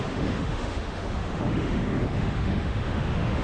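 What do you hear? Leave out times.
Ocean surf surging and washing over a flat rock ledge, a steady rushing wash, with wind buffeting the microphone.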